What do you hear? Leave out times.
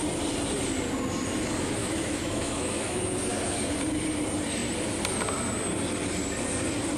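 Steady vehicle rumble and noise.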